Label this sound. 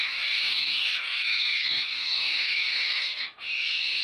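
barn owl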